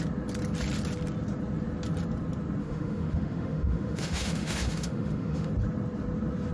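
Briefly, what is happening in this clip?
Aluminium foil crinkling in three short rustling bursts as hands push chicken pieces around on a foil-lined baking tray, over a faint steady hum.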